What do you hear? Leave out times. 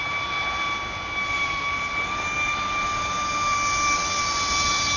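Electric ducted fan of a radio-controlled Yellow Aircraft Stingray jet whining.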